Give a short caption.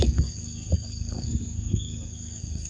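Forest insects keep up a steady high drone, over a low rumble. Scattered sharp clicks and crunches come as macaques bite and chew pieces of cucumber.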